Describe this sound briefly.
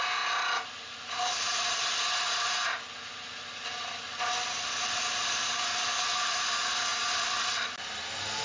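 A Pinnacle wood lathe runs while a hand-held turning tool cuts into the spinning wooden pepper-mill blank.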